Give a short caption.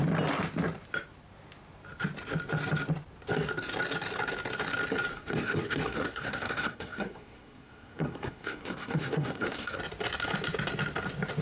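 Hand file rasping on a freshly cast aluminium part as it is cleaned up, in runs of quick back-and-forth strokes broken by short pauses.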